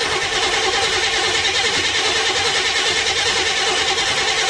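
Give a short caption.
A 454 big-block V8 being cranked on its starter in a cold start, its choke not working.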